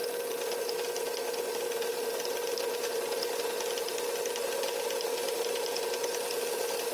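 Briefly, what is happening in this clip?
Metal lathe running steadily with a constant whine, its four-jaw chuck spinning while the tool takes a light turning cut, about ten thousandths, off a plastic workpiece; faint rapid ticking rides over the hum.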